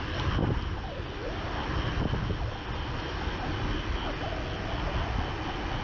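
Steady rush of wind on the microphone mixed with tyre noise from a mountain bike rolling at speed on asphalt.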